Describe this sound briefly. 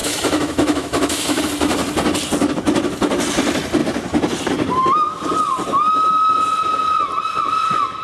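Small metre-gauge steam tank locomotive passing, its exhaust beats chuffing rapidly and evenly.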